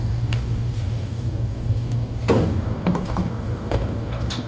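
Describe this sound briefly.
Electric rice mill running with a steady motor hum.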